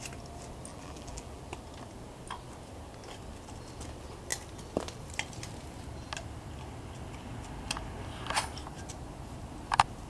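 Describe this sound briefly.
Small dog digging in a garden bed of dirt and wood-chip mulch, paws scratching and scattering twigs and chips in irregular clicks and crackles.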